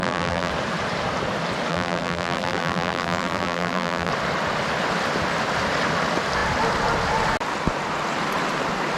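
Steady rushing of a partly frozen river's open water.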